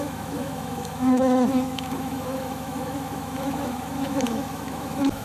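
Mosquitoes buzzing steadily around the microphone, one passing close about a second in. A sharp click sounds about four and a half seconds in.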